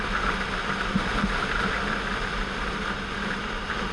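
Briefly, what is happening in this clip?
Motorcycle being ridden at steady road speed: the engine's even hum mixed with constant wind and road noise, with no gear changes or revving.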